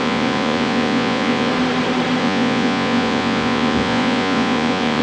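Steady background hum: a constant low tone with fainter higher tones over an even hiss.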